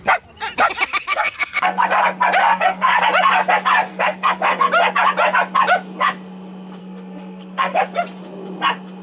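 Dogs barking at each other: a few scattered barks at first, then a dense run of rapid, overlapping barking for about four seconds, then a few single barks near the end, over a steady low hum.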